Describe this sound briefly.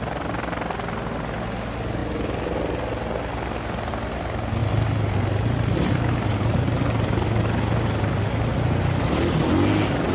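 Camera drone's propellers whirring: a steady hum with a thin high whine.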